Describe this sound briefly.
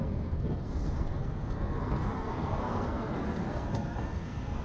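Wind rushing over the microphone of a mountain bike rider's action camera during a fast road descent, with a steady low rumble of road noise.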